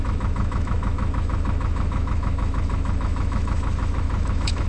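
A narrowboat's old inboard engine running steadily under way, a deep hum with an even, rapid beat.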